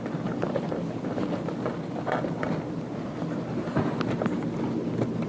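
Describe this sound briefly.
A bundle of power-supply output wires being handled and trimmed with small hand cutters: continuous rustling of wire and sleeving, with scattered sharp clicks as leads are snipped.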